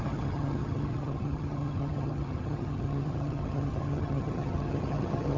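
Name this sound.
traffic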